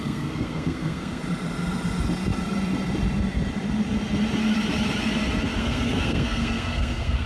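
Class 707 electric multiple unit pulling away from the platform: a steady low electric hum with a fainter higher whine over the rumble of wheels on rail. A few sharp thumps come near the end.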